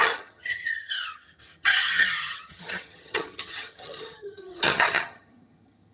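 Metal baking pans, a cake pan and a muffin tin, clattering and scraping on a tile floor as a toddler drops and pushes them: a loud crash right at the start, scraping and knocks in the middle, and another crash about four and a half seconds in. Short falling squeals from the toddler come in between.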